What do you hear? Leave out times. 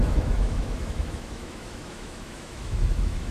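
A thunderstorm: a steady hiss of rain.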